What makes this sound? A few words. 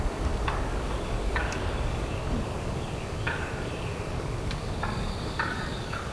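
turkey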